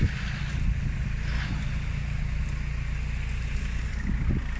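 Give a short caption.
4x4 off-road vehicle engine running under load as it climbs a slope.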